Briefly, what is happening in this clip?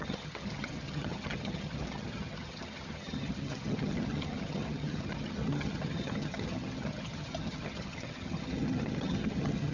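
Steady rain.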